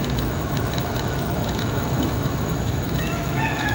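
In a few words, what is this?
animal call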